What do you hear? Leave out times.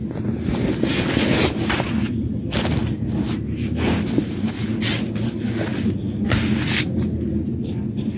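Handling noise: rustling of clothing and fabric as a person moves about and handles small objects, with a few sharp clicks scattered through it.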